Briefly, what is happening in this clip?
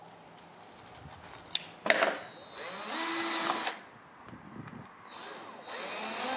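Cordless drill driver driving screws through a fabric garage-door side seal into the door jamb.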